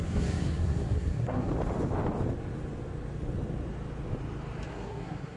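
Motorcycle engine running at road speed with wind buffeting the microphone. A louder rush of wind comes about one and a half seconds in, and the sound drops somewhat after about two and a half seconds.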